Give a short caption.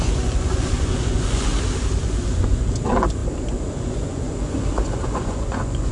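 Small taps, clicks and rustles of things being handled inside a parked car's cabin, over a low steady hum.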